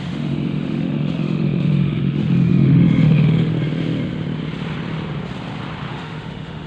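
A motor vehicle's engine passing by, growing louder to a peak about two and a half seconds in and then fading away.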